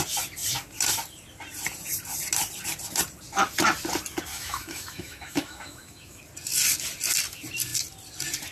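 Fish being scaled and cut on a boti, a curved blade fixed upright in a wooden block: faint, irregular scraping strokes of fish against the blade.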